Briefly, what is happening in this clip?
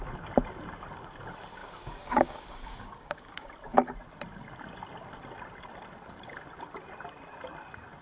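Underwater sound of a scuba diver's regulator breathing.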